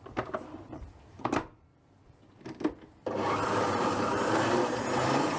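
A few knocks and clicks as the stand mixer's head is lowered over the bowl. About three seconds in, the mixer starts and runs steadily, its wire whisk beating egg whites to stiff peaks.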